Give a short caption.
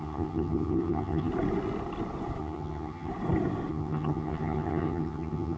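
Underwater sound picked up through the water: a boat engine's steady hum, with gurgling water and irregular sharp knocks and thumps.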